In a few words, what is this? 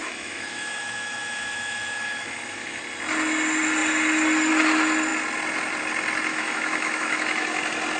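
milling machine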